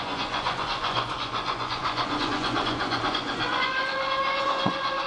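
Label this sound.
model locomotive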